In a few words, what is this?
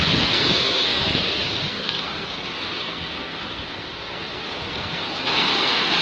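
sea waves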